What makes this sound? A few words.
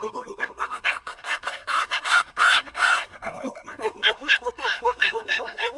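monkey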